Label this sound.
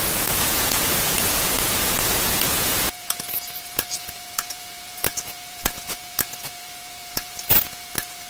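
keyboard switches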